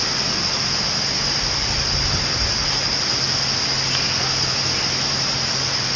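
Insect chorus: a steady, high-pitched trill over a constant background hiss, with a faint low hum underneath.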